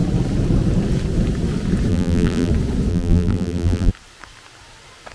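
Tropical thunderstorm: heavy rain with a loud low rumble of thunder. The rumble cuts off suddenly about three and a half seconds in, leaving lighter rain with scattered drops ticking.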